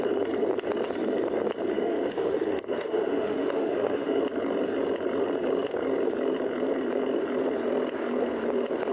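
Steady rushing noise of a bicycle ride on a road: wind buffeting a bike-mounted camera's microphone together with tyre noise on the asphalt.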